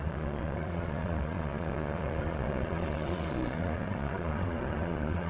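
Steady low engine drone of a simulated aircraft in flight, from a flight-simulator ride's soundtrack, with a faint steady hum over it.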